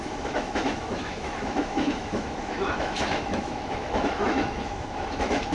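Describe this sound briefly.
Kintetsu 1200-series electric train running at speed, heard from inside the passenger car.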